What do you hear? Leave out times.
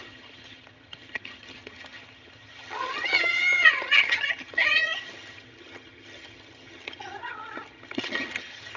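Domestic cat meowing.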